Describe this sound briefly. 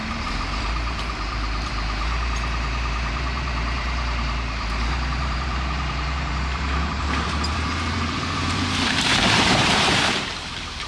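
Heavy equipment's diesel engine running steadily.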